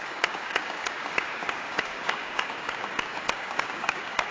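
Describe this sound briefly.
Audience giving a standing ovation: many people clapping in sustained, steady applause.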